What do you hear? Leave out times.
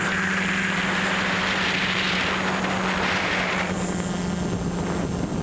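A small camera drone's electric motors and propellers hum steadily in flight, holding one pitch, with wind rushing over the onboard microphone.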